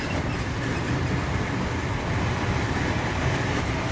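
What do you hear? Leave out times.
Steady rumble of a Mark 3 coach of a High Speed Train running at speed, heard from inside the coach, with a few faint clicks from the wheels and track.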